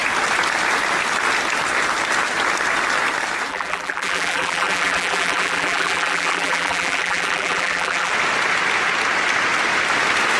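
Audience applauding, a steady clapping that jumps suddenly louder about four seconds in.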